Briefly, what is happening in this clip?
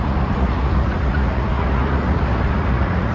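Street ambience of road traffic: a steady low rumble of passing vehicles.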